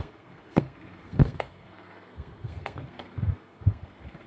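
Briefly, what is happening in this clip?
Irregular light taps, clicks and a few soft thumps from hands stitching scrap yarn into calico stretched on a canvas board, with faint rustling of the yarn.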